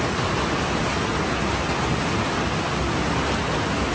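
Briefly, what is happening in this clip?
A steady, even hiss.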